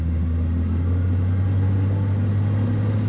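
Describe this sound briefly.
Heavy diesel engine of earthmoving machinery running hard under load.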